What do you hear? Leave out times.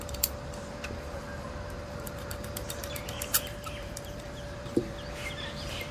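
Screwdriver turning the idle speed screw into a Solex 34 PICT-3 carburettor body: a few scattered small clicks and faint scraping.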